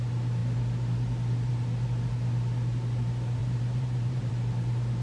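Steady low hum with a faint even hiss underneath, unchanging throughout; no marker strokes stand out.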